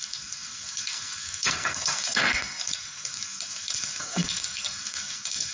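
Cumin and mustard seeds sizzling in hot oil in a pan for a tempering: a steady hiss with scattered small pops and crackles, and a louder pop about two and a half seconds in.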